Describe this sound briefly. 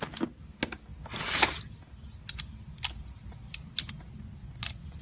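Irregular light clicks and taps of hand tools and small metal chainsaw parts being handled.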